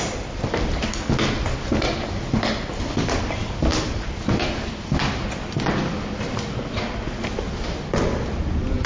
Hansen House, Jerusalem, Israel - Footsteps in Hansen House Interior
Recording of walking inside Hansen House, a former Hansen disease (Leprosy) hospital, today an arts and media center (Bezalel, Maamuta).
Uploaded by Josef Sprinzak